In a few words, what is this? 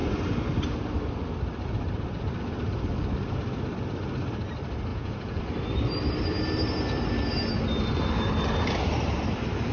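fire engine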